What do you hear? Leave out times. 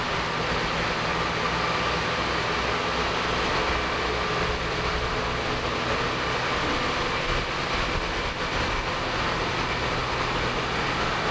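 Railway train with a heavy engine running: a steady, unchanging drone.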